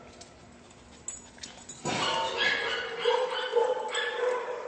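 A dog whining in drawn-out, wavering high notes that start about one and a half seconds in and carry on steadily.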